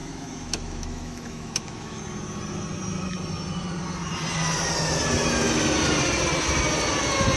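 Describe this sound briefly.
Cessna turboprop engine shutting down.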